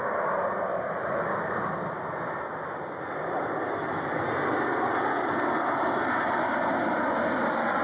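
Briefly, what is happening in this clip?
Lockheed C-130 Hercules four-engine turboprop on landing approach.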